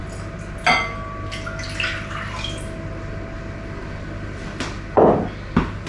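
Milk and cream poured from a measuring jug into a glass mixing bowl, with a sharp clink of glass about half a second in that rings on for a few seconds. Near the end comes a loud knock and a smaller one, as the jug is set down on the worktop.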